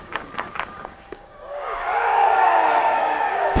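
A few sharp claps, then a ballpark crowd cheering, swelling loud from about two seconds in after a full-count pitch ends the at-bat.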